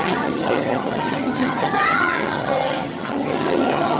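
Indistinct chatter of several overlapping voices, with one higher voice rising out of the babble about two seconds in.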